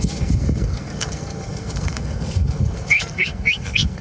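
Wind rumbling on the phone's microphone, with footsteps on dry dirt and brush. Near the end, a bird gives four short, quick rising chirps.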